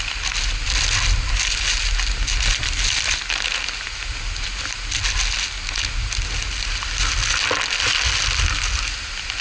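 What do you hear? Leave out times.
A large waterfall crashing into its pool close by, with spray and wind hitting the microphone: a steady rush with constant crackling and a low rumble.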